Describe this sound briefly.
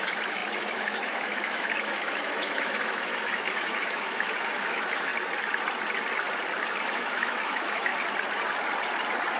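Steady rushing of flowing water.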